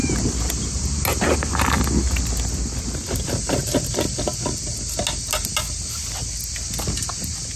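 A metal spoon stirring wild plums in an aluminium pot, then plums tipped from a colander into a large aluminium pot: a run of soft knocks and patter, with a few sharper clicks about five and a half seconds in.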